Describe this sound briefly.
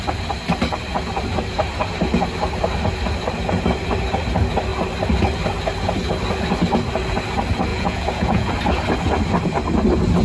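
Harz narrow-gauge train running along the line, heard from on board: a steady rumble from the wheels and carriage, with the clickety-clack of wheels over the rail joints.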